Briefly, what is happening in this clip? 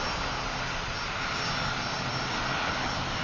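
Steady jet airliner noise across an airport apron: a continuous low rumble with a thin, steady high whine over it.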